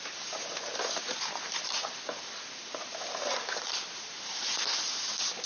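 Handheld adhesive tape gun rolling double-sided tape onto the back of a cardstock cutout: a faint rasping as the tape peels off onto the paper, with about three sharp clicks partway through.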